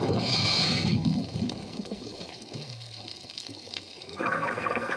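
Underwater sound of a scuba diver breathing through a regulator: a gurgle of exhaled bubbles in the first second, then quieter water, then the hiss of an inhale starting about four seconds in.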